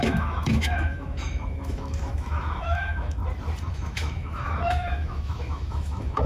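Chickens clucking off and on in the background, with a few spoon clicks near the start as avocado flesh is scooped from its skin. A single sharp knock near the end, the loudest sound, as a glass blender jar is set down on the wooden table.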